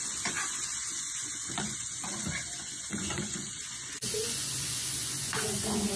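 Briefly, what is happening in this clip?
Chicken pieces sizzling in hot oil in a frying pan, stirred with a metal spoon that scrapes and knocks against the pan several times.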